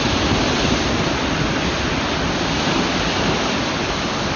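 Steady rush of small waves breaking on a sandy beach, with wind gusting on the microphone.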